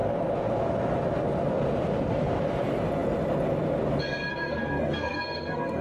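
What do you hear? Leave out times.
Alstom Citadis 402 tram approaching on its tracks with a steady rumble.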